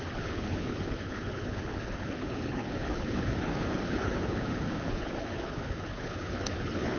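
Steady outdoor wash of noise: a continuous rush of road traffic blended with breaking surf, with no single event standing out.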